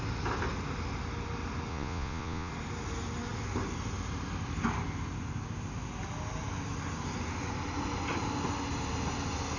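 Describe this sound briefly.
Hyundai crawler excavator's diesel engine running steadily under load as it digs, with other excavators and a bulldozer working behind it. A few sharp knocks sound now and then.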